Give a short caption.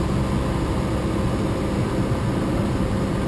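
Cessna 172 Skyhawk's piston engine and propeller droning steadily, heard from inside the cockpit.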